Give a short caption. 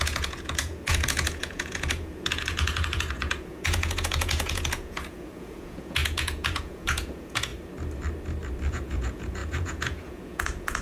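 Typing on a Roccat Vulcan 122 AIMO mechanical keyboard with Roccat's own Titan tactile (brown) switches and low-profile keycaps: rapid key clacks in fast runs broken by brief pauses.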